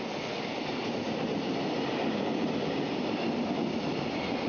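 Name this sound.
freight train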